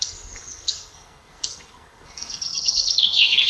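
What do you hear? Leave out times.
A bird singing.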